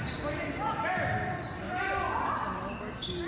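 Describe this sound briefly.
Basketball game sound in a large echoing gym: a ball bouncing on the hardwood, and players' and spectators' voices calling out indistinctly throughout.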